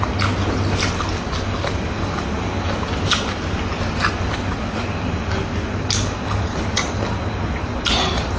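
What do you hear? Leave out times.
Close-up mouth sounds of eating fried noodles.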